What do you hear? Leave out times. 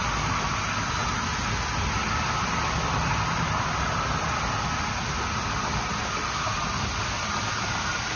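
Washworld Razor Edge touchless car wash machine spraying a car during its pre-soak cycle: a steady hiss of spray over the low running of the machine's pumps.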